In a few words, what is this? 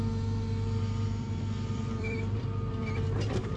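forwarder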